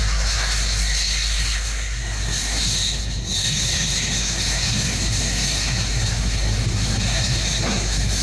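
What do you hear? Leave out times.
Steady low diesel engine rumble, with a hiss above it and a few sharp metal clanks from ride parts being handled.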